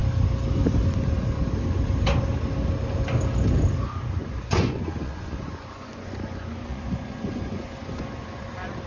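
Caterpillar 320 Next Gen excavator's diesel engine idling steadily, with a faint steady whine above the rumble. The idle is loud at first and grows quieter about halfway through. Two sharp clicks come in the first half.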